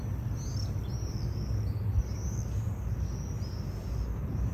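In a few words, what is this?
birds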